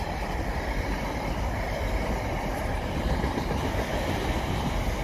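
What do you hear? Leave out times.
A DB Cargo Class 66 diesel locomotive comes up and passes.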